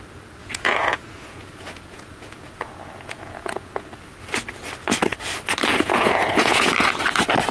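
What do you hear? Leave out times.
Small clicks, taps and rustling from handling a cardboard tabletop mini-golf board, its small metal ball and plastic putter.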